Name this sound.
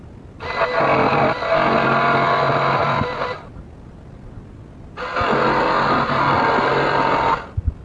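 power tool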